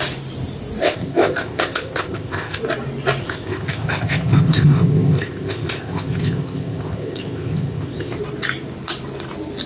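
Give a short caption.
Close-miked eating sounds: fingers working mutton biryani rice on a banana leaf and wet mouth smacks of chewing, heard as a scattered run of sharp clicks and crackles.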